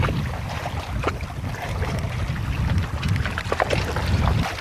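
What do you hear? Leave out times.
Water washing and lapping along the hulls of a Prindle 18 catamaran under sail, with many small slaps.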